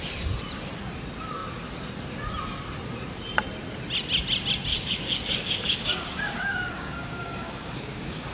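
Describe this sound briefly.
Small birds chirping and twittering.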